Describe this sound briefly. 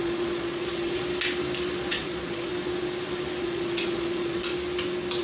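Sea cucumber sizzling in a pan, with a metal utensil stirring it and clinking against the pan at irregular moments, over a steady hum.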